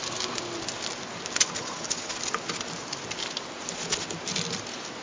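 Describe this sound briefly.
Paper and small craft pieces being handled by hand: light rustling of paper with scattered small clicks and taps.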